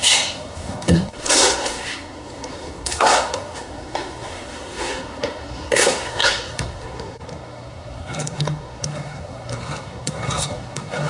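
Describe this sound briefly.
Scattered metal clicks and knocks, with light rubbing, as a chrome angle stop valve on a water supply pipe is gripped and turned by hand.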